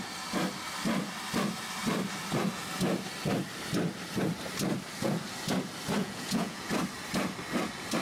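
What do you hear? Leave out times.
GWR Manor class 4-6-0 steam locomotive No. 7812 working a train away.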